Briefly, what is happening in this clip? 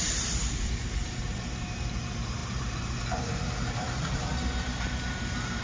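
Heavy road vehicle's engine running steadily with a low drone, over a constant hiss of rain on wet pavement.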